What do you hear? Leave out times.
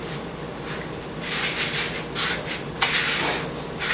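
Gloved hands rubbing sauce over a raw whole chicken on a foam tray: irregular rubbing and handling noises in clusters.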